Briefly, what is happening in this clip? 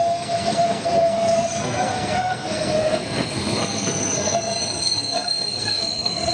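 Freight wagons rolling past at close range, steel wheels rumbling on the rail with a steady high squeal from the wheel flanges grinding through the curve. Shorter, higher squeals come and go over it.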